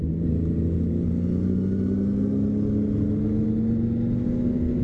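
Yamaha MT-09 inline-three engine pulling under steady acceleration, its pitch rising slowly and evenly as the motorcycle gains speed.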